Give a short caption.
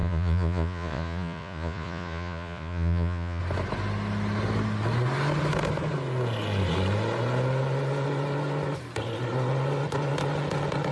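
A big-rig diesel truck's engine revving hard under load during a burnout.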